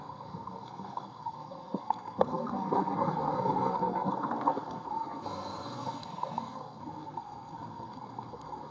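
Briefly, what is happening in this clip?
Scuba diver breathing through a regulator, heard underwater: a short hiss on each inhale.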